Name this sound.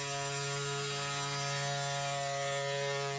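dirt bike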